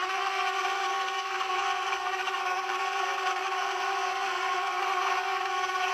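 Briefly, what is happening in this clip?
Drone propellers and motors whining steadily in flight, a noisy pitched drone.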